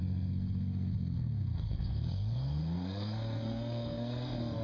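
Rock-crawler buggy's engine running steadily. Its note dips about one and a half seconds in, then revs up and holds at higher revs as the buggy climbs a rock ledge.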